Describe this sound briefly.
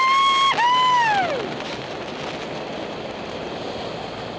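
Two long, high whooping cries from a person.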